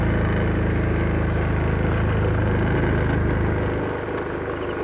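Small motorcycle engine running steadily as the bike rides along, easing off about four seconds in. A faint high beep repeats about three times a second through the second half.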